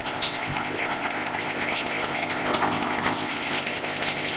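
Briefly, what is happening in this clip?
Steak-and-shrimp stir fry sizzling in a stainless steel pot, stirred with a slotted metal spatula that scrapes and clicks against the pot now and then.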